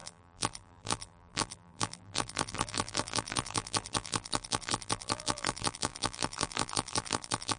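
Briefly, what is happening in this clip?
Planet Eclipse Emek 100 mechanical paintball gun firing.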